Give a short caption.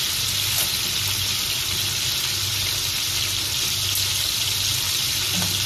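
Cubed red meat sizzling in oil in a frying pan, a steady hiss over a low hum.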